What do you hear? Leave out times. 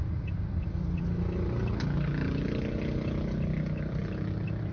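Road traffic heard from a moving vehicle on a city street: a low, steady engine drone with motorcycles and cars around.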